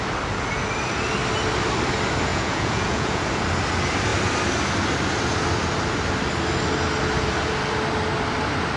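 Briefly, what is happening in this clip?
Steady roar of regional jets' turbofan engines on the runway.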